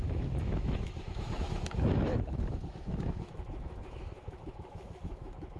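A small fishing boat's engine running steadily at low speed, with wind and water noise, and a louder burst of noise about two seconds in.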